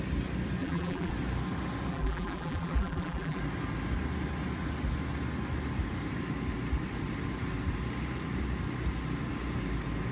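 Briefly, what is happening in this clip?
Fire truck engine running steadily: a low rumble with faint, steady whining tones above it.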